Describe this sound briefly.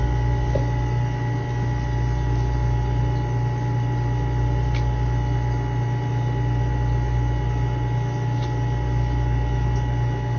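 Steady low electrical hum with a few fainter higher tones.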